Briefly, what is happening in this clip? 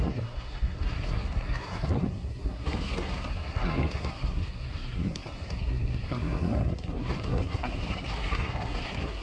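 Mountain bike descending a dry, dusty dirt trail at speed: wind rushing over the action camera's microphone, mixed with tyres on loose dirt and the bike rattling over bumps in irregular knocks.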